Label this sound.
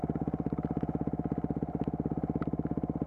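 motorcycle engine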